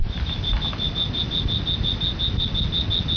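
Cricket chirping in an even high-pitched pulse, about six chirps a second, over a low rumble. It starts with a loud low thump and cuts off abruptly.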